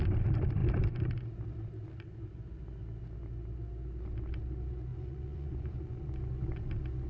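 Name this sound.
motorcycle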